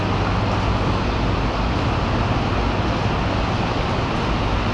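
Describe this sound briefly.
Steady rain falling and running off, a constant hiss.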